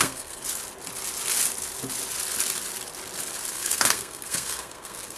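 Clear plastic wrapping crinkling and rustling as it is pulled off a plastic kit box, with several sharp crackles; the loudest comes about three and a half seconds in.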